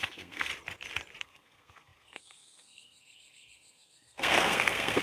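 Rustling and handling noises, then a quiet stretch with a few faint high chirps. Near the end a sudden, louder burst of dense rustling begins.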